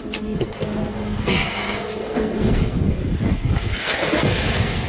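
Wind buffeting the microphone over water and boat noise aboard a small fishing boat, with a steady low hum during the first couple of seconds and a few light knocks.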